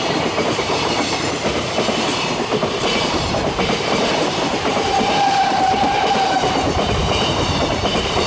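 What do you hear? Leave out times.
Electric-locomotive-hauled container freight train approaching and passing close by, its wagon wheels clattering rhythmically over the rail joints.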